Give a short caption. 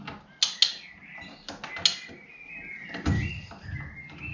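About seven sharp, irregularly spaced clicks and knocks of hand tools as bolts on a BMW N52 cylinder head are torqued down with a wrench and torque angle gauge. Birds chirp in the background.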